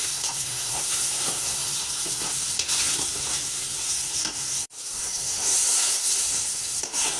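Broiler chicken pieces sizzling in hot, oily spice paste in a metal pot, stirred and scraped with a metal spatula, with scattered clicks of the spatula on the pot. The meat is being coated in the masala over high heat. The sound cuts out for an instant about four and a half seconds in.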